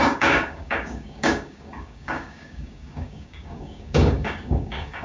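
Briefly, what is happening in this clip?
Irregular plastic knocks and clicks as the starter housing is seated on a Husqvarna chainsaw and fastened down with a hand tool.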